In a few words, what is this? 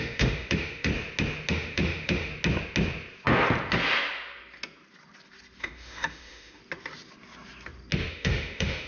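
hammer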